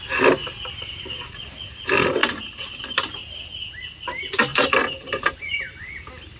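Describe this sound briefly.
Irregular clicks, knocks and rustles of bamboo sticks being handled and fitted together to build a fish-cover trap, with a few louder clatters.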